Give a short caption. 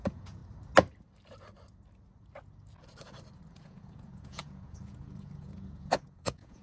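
Meat cleaver chopping raw chicken on a wooden chopping board: sharp knocks of the blade through meat and bone into the wood.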